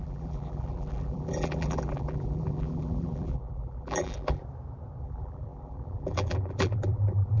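Key ring jangling and the key clicking in the ignition switch as a truck's ignition key is turned, with several sharp clicks spread through. A steady low hum comes in about three-quarters of the way through.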